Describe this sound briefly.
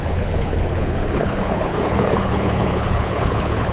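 Toyota SUV driving slowly over a rough gravel track, heard from inside the cabin: a steady low engine hum under rushing tyre, gravel and wind noise, with a few sharp knocks from stones.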